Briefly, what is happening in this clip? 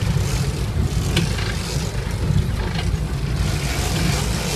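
A sport-fishing boat's engine runs steadily with a low rumble, under an even haze of wind and water noise.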